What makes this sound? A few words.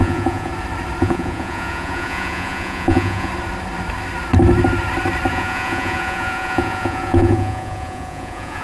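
wind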